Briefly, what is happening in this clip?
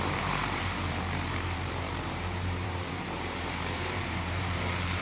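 MH-6M Little Bird helicopters' rotors and turboshaft engines running steadily.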